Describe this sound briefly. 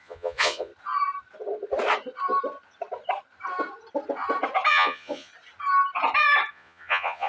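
Chickens clucking: a scatter of short, irregular calls from hens and roosters, some louder than others.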